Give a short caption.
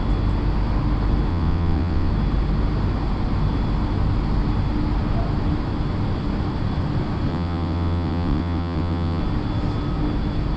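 JR East 701 series electric train standing at a station platform: a steady hum and rumble.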